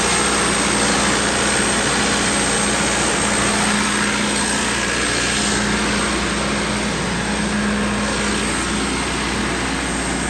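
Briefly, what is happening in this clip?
Engine of a portable industrial generator set running steadily at constant speed, a continuous even drone with a faint high whine.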